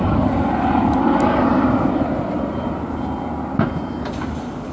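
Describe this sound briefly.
Airbus EC120B helicopter's turbine and rotors during an aerobatic display.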